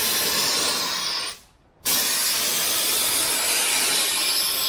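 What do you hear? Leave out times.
Top-loading spray gun spraying a light first coat of top coat onto a tractor wheel rim.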